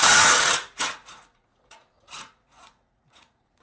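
Cordless power driver spinning the exhaust's rear mounting bolt for about half a second, then a few scattered light metallic clicks as the loosened bolt and wrench are handled.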